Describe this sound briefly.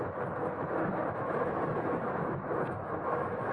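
Riding noise from a Super73 S2 electric bike moving at a steady speed: tyre rumble on rough, cracked asphalt and wind buffeting the handlebar camera. A faint steady whine runs underneath.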